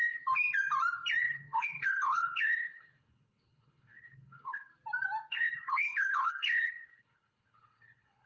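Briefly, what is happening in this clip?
Straw-headed bulbul (cucak rowo) singing.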